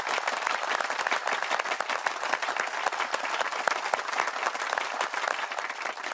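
Applause, many hands clapping in a dense, even patter that starts abruptly.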